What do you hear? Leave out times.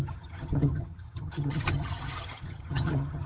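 Gusting wind rumbling on the microphone aboard a small open boat, with a few sharp knocks and clicks.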